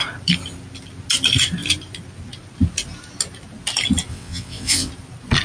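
Scattered light clicks and taps of handling, about a dozen spread over several seconds, with a louder knock near the end.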